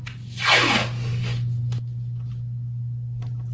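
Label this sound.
masking tape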